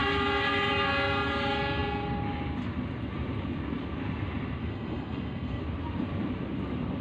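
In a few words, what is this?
train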